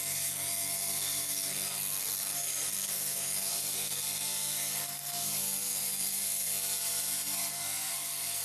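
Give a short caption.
Electric bench grinder with a large abrasive wheel running with a steady hum while a steel sword blade is pressed against it, grinding and throwing sparks.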